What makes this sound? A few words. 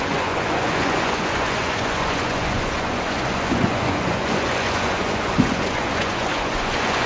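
ocean waves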